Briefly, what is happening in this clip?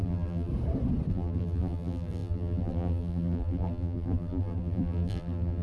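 Inside a diesel multiple unit train on the move: the underfloor engine drones steadily under the rumble of wheels on rails, with occasional clicks from the track.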